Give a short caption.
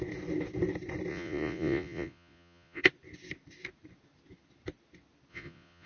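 A pen tip pushing a plastic Spirograph-style gear wheel around the inside of a toothed plastic ring on paper, making a rapid rhythmic scratching and clicking as it goes round.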